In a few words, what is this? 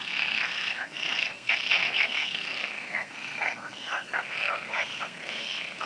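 frog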